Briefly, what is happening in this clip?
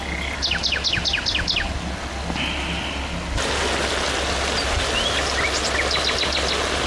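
A bird calls in a quick run of about eight sharp, high notes.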